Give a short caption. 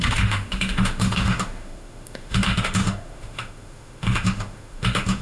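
Computer keyboard typing in short bursts of rapid keystrokes with brief pauses between them.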